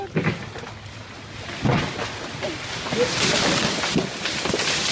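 A large tree branch breaking off and crashing down through the foliage: sharp cracks, then a loud rush of leaves and snapping twigs as it comes down, ending in a sharp knock near the end.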